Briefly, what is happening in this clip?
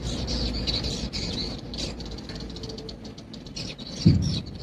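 Edible-nest swiftlets' calls: a dense, continuous stream of rapid high chirps and twitters.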